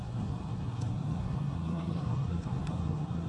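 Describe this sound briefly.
Boat motor idling, a steady low hum that holds an even level throughout.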